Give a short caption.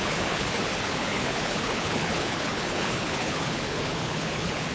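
Steady rushing of running water, an even, unbroken roar that neither rises nor falls.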